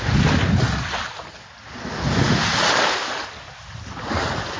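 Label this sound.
water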